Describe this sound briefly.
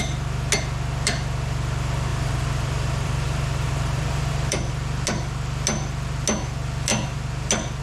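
An engine runs steadily.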